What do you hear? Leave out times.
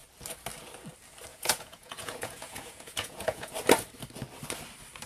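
Cardboard box and plastic packaging being handled as a toy shotgun is unboxed: scattered crinkles, rustles and light taps.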